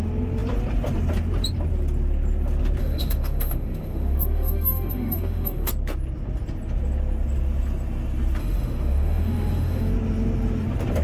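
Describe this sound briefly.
Doosan DX55 mini excavator working from the cab: the diesel engine runs steadily under load while the hydraulics whine, rising and falling in pitch as the boom and bucket move soil back into a trench. A few sharp clicks are heard now and then.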